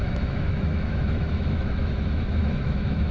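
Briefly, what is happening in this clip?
Yamaha FZ6 motorcycle's inline-four engine running at steady cruising speed, around 100–120 km/h, heard under a constant rush of wind over the rider's camera microphone.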